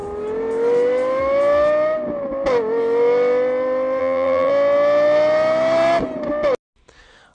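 Car engine accelerating hard, its pitch climbing steadily, dropping once at a gear change about two and a half seconds in and climbing again before cutting off suddenly near the end.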